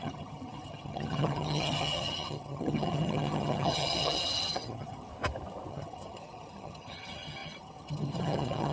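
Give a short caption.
Scuba diver breathing through an open-circuit regulator underwater.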